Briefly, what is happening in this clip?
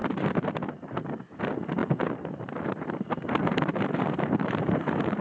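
Strong gusty wind buffeting the microphone, an uneven rumble that swells and dips throughout.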